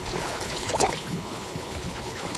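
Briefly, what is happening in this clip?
Oars working a small rowing boat.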